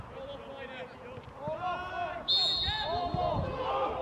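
Players shouting on a football pitch, and about two and a half seconds in a short, sharp blast on a referee's whistle, stopping play.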